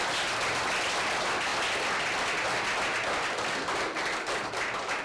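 Audience of parents applauding: many hands clapping in a dense, steady patter that loosens into more separate claps near the end.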